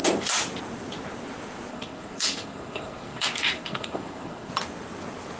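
Sharp metallic clicks and clacks as a Sig Sauer Scorpion 1911 pistol and its magazine are handled, about five in all, the loudest about half a second in and near the middle.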